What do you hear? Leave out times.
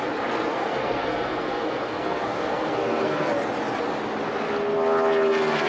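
NASCAR Cup race car V8 engines running at full speed.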